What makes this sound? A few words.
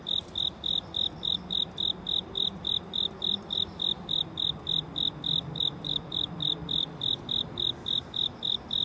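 cricket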